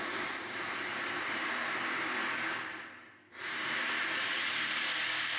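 Electric 230 V piston actuator of a walk-on floor skylight running as it lowers the stainless-steel and glass lid: a steady motor whir. It fades out about two and a half seconds in, starts again abruptly under a second later, and stops near the end.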